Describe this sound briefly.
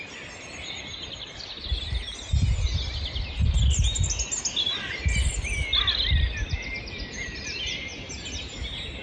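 Many songbirds singing and chirping together in short trills and calls.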